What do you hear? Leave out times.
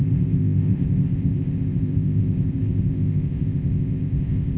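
Jet airliner cabin noise heard from a window seat while climbing after takeoff: a steady, loud, low rumble of the engines and airflow with a faint hiss above it.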